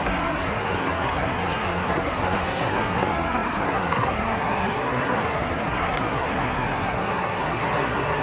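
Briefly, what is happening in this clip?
Steady rain falling on a wet paved plaza, an even hiss with a low rumble underneath.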